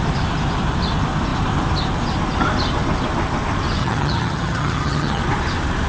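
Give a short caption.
Steady hum of many honeybees foraging in a flowering eucalyptus tree.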